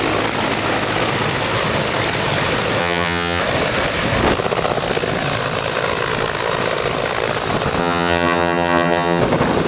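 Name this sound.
helicopter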